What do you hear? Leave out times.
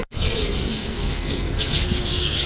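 Small birds chirping, a quick run of short high chirps repeated over and over.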